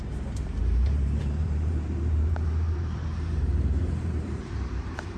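Low engine rumble of a motor vehicle, which swells about half a second in, holds for roughly four seconds and then eases off.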